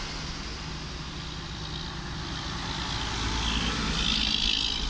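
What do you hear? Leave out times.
Loaded semi-trucks with diesel engines pulling uphill past the microphone one after another: a steady low engine drone with tyre noise, swelling as each truck comes close.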